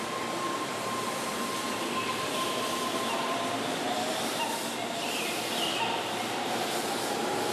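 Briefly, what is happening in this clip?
Keihan electric commuter train pulling out of a station platform, its traction motors giving a whine that slowly rises in pitch as it gathers speed, over the steady rumble of the cars.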